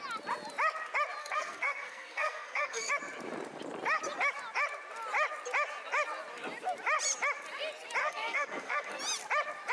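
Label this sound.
dog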